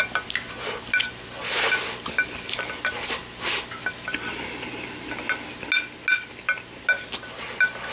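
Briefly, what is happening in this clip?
Wooden spoon clinking and scraping against a ceramic plate while scooping up fried rice: many quick taps, each with a short ring from the plate, coming in irregular clusters, with a few longer scrapes.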